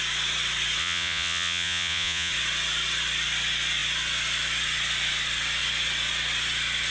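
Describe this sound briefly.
Pressure washer jet spraying onto stone paving slabs: a steady hissing rush of water over the machine's constant hum.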